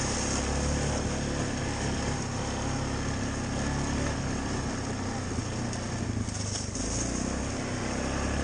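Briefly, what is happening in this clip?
Yamaha ATV's single-cylinder engine running hard along a trail, its note rising and falling several times as the throttle is opened and eased.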